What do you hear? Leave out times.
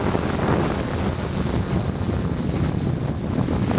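Gaui 330X quadcopter's brushless motors and propellers whirring in flight, heard from on board, the pitch rising and falling as the motors change speed.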